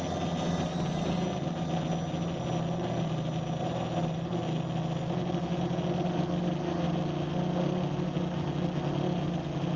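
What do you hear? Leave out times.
Homebuilt quadcopter's 1000kv brushless motors and 10x4.5 propellers buzzing in flight, heard close up from the camera on board.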